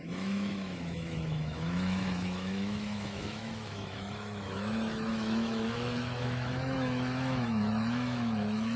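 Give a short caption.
Off-road SUV engine revving hard on a steep dirt hill climb.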